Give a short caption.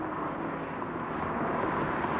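BMW 535i with its 3.4-litre straight-six approaching at high speed, about 130 mph.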